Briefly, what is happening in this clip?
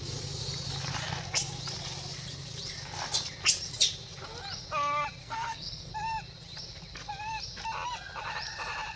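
Animal calls.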